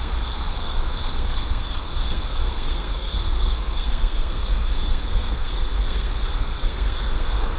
의암2터널 Uiham No.2 tunnel 150m
Daybreak visit to a decommissioned train tunnel outside Chuncheon...single track, 150 meter length section of tunnel, slight curve...fairly low resonance inside the tunnel, some interior sounds as well as sound entering from two ends...